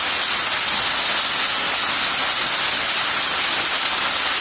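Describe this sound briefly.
Heavy rain mixed with hail pelting a concrete yard and tin roofs: a steady, loud hiss.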